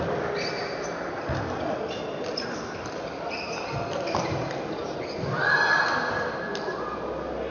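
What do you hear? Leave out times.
Table tennis rally: the plastic ball clicks sharply off rubber bats and the table in an irregular back-and-forth over hall murmur and voices.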